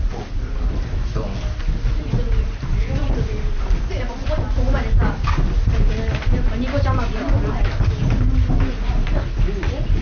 veranda, Ryoanji garden, Kyoto - six red silent buckets
gardens sonority
wooden floor